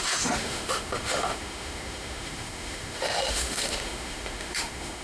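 Halogen headlight bulbs handled in the fingers: a few light clicks of their metal bases, with a short rustle a little past the middle.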